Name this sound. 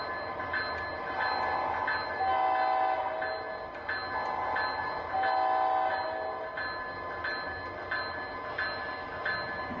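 model train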